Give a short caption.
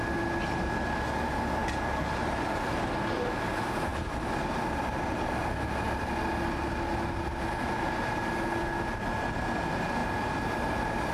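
Excavators' diesel engines and hydraulics running steadily, a constant high whine over a low drone that swells several times as the machines work.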